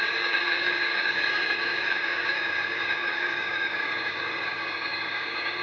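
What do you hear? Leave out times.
Gauge 0 Lenz Köf model shunting locomotive running along the track: a steady mechanical whirr of its electric motor and gear drive.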